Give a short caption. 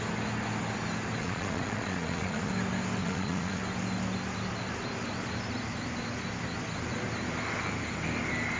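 Steady street traffic noise of cars and scooters.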